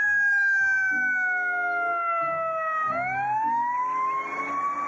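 Fire engine siren wailing: the pitch falls slowly for about three seconds, then sweeps quickly back up and holds high. This is the warning signal of a fire truck leaving on an emergency run.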